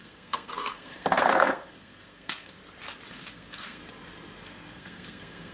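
Clinks and knocks of dishes and utensils being handled and set down on a kitchen counter: a few sharp clicks, with the loudest, a short clatter, about one and a half seconds in. After about four seconds only faint room noise remains.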